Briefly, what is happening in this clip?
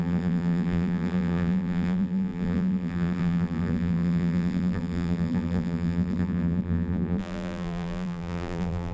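Mitsubishi Lancer rally car's turbocharged four-cylinder engine running hard at high revs, its note holding level, dropping and climbing again with gear changes and throttle lifts.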